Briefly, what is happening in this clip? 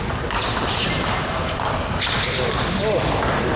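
Table tennis rally.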